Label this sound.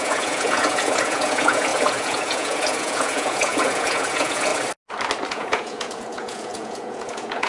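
water tap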